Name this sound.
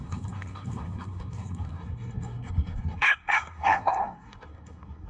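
dog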